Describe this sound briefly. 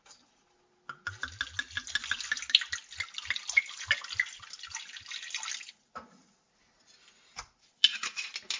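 White wine poured from a glass bottle into a sauté pan of garlic and olive oil.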